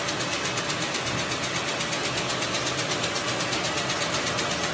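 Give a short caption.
A4 paper sheeting machine running steadily, its paper web feeding off a large roll past the slitter knives: a continuous even mechanical drone with a faint steady whine.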